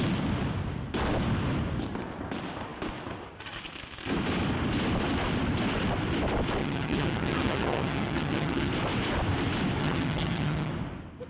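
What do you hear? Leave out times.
Mascletà firecrackers (masclets) going off in rapid, very loud volleys of bangs.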